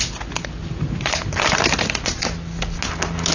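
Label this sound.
booster pack wrapper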